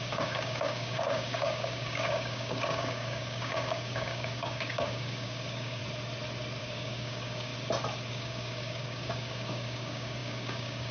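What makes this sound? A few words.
frying pan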